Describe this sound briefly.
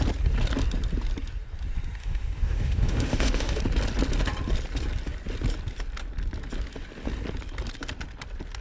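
Mountain bike tyres rolling fast over gravel and dirt trail, with crunching and the bike's rattle.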